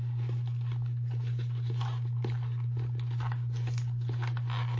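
Hands working a dash cam out of its snug cardboard box insert: packaging scraping, rustling and clicking in short, irregular bits. A steady low hum sits underneath throughout and is the loudest thing.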